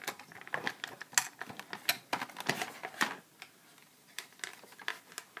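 Buzz Bee Panther plastic toy dart blaster being handled: a run of small, irregular plastic clicks and taps, with a short lull about three and a half seconds in.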